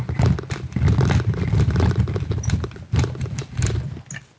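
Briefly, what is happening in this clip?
Tripod being lowered with the camera on it.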